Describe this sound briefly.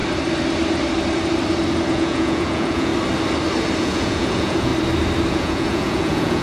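Boeing 747 freighter's four jet engines running steadily at low power as it turns onto the runway: a steady jet noise with a constant whining tone.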